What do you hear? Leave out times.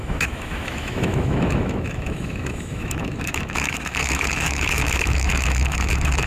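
Riding noise picked up by a bicycle-mounted camera: wind on the microphone and tyre rumble growing steadily louder as the bike picks up speed. Occasional sharp clicks and rattles come from the bike going over bumps.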